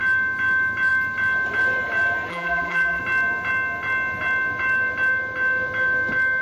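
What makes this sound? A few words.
crossing bell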